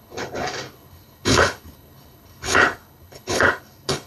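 Chef's knife cutting through an onion onto a wooden cutting board: a soft cut early on, then three sharp chops about a second apart.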